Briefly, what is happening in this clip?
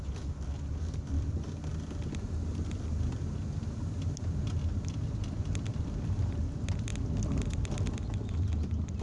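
Cabin noise of a 2001 Hyundai Santa Fe 4x4 driving along a rough sandy dirt track: a steady low rumble of engine and tyres, with frequent small knocks and rattles from the uneven ground.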